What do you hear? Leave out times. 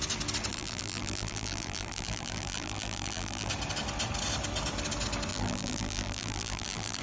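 Automatic sensor spray dispenser spraying a continuous fine mist.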